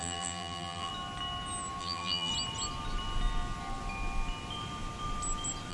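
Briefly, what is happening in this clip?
Wind chimes stirred by the wind, struck at irregular moments.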